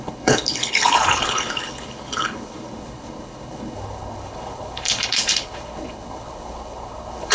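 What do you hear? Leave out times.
Many plastic balls rolling and clattering around the plastic spiral funnel trays of a toy marble run.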